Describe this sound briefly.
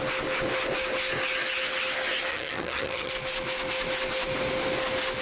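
Blow dryer running steadily, a rush of air with a steady whine, blowing over a wet cocker spaniel's coat.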